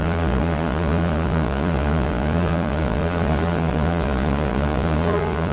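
Steady low hum with an even hiss and no other events: the background noise of an old film soundtrack.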